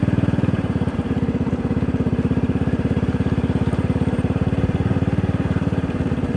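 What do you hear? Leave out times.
Motorcycle engine running at low speed, heard close from the bike itself; its note drops off and picks back up several times.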